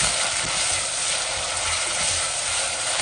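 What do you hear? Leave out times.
Sliced onions sizzling steadily in hot oil in a stainless steel pot while a wooden spatula stirs them, with soft irregular knocks from the spatula against the pot.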